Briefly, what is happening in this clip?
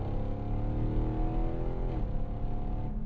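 Ram TRX's supercharged 6.2-litre V8 accelerating hard through an AWE 0FG exhaust, heard from inside the cab.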